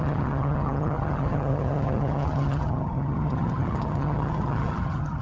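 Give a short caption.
A motor vehicle running with steady engine hum and road noise.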